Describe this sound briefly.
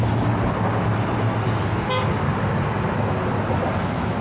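City road traffic: cars and vans driving past with steady tyre and engine noise.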